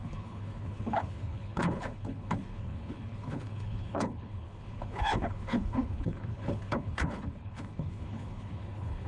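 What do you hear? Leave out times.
Scattered clicks and knocks of a freshly washed part being fitted back into place by hand, over a steady low hum.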